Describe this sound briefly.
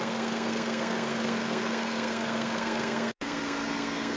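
Car engine idling steadily with a steady hum while it takes in oxy-hydrogen (HHO) gas during a carbon-cleaning treatment.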